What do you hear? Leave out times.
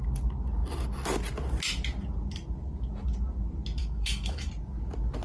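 Subscription box of card packs being opened and unpacked by hand: a few sharp clicks and snips.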